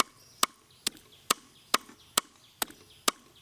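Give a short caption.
A steel cleaver cutting and mincing pork on a wooden chopping board.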